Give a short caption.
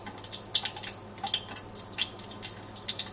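Mineral oil heated just past 100 °C crackling with many small, irregular pops as trapped moisture boils out of submerged laser-sintered nylon pieces.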